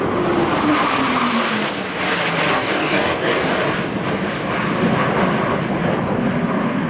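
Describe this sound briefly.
Jet engines of a four-ship formation of fighter jets flying over: a loud, steady rushing roar.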